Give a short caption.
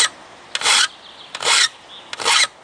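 Flat hand file rasping across the steel teeth of an old rusty crosscut saw, sharpening it tooth by tooth.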